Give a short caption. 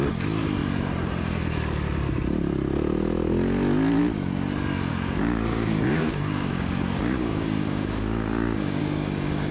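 Yamaha YZ250F four-stroke motocross bike's single-cylinder engine heard from on board, revving up and dropping back again and again as the throttle is opened and shut through the gears.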